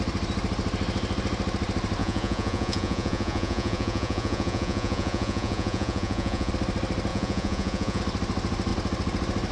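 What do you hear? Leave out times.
Steady motor vehicle engine and road noise.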